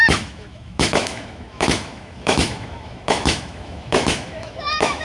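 Fireworks going off: a steady run of sharp bangs, about two a second.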